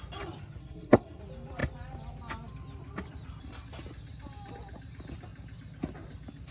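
Chickens clucking, with sharp thuds of a wooden pestle pounding chopped banana stem in a stone mortar, about one every two-thirds of a second through the first half, the loudest two of them a little over half a second in.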